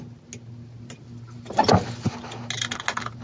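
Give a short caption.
Hand tools working on the wiring and mounting base of a ceiling heat detector: wire strippers and a screwdriver making scattered clicks, snips and small metallic rattles.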